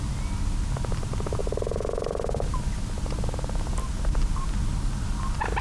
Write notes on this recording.
common frogs and common toads in a garden pond ... xlr sass on tripod to zoom h5 ... time edited unattended extended recording ... bird calls ... pheasant at end of track ... the pond is now half full of frog spawn ...